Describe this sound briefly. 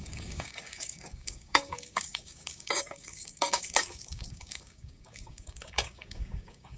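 Irregular clicks and short scrapes of a metal spatula and fingers against a frying pan as the food is turned and lifted off, over a low rumble of wind on the microphone.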